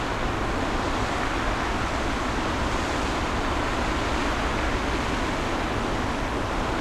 Soundscapes > Urban
WATRFoun Large fountain out in the town bay, heard from Stakholmen island, Karlskrona, Sweden
Recorded 15:12 10/05/25 A large fountain placed in the middle of the bay. Since it’s a bit away from land there’s not many other sounds than the water flowing, maybe some faint town ambience and people. Zoom H5 recorder, track length cut otherwise unedited.
Ambience, Bay, Daytime, Field-Recording, Flow, Fountain, Karlskrona, Large, Sweden, Town, Water